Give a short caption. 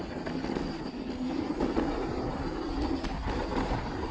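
Mountain bike descending a dirt trail at speed: tyres rolling over dirt and stones.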